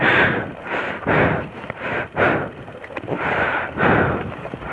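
A person breathing heavily close to the microphone, short noisy breaths in and out about once a second.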